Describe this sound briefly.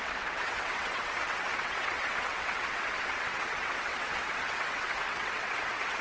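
Large concert-hall audience applauding steadily.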